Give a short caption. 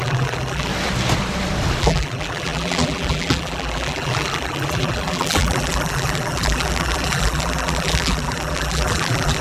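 Suzuki 300 outboard motor running steadily, a low hum under the wash of wind and water from the wake, with occasional short knocks.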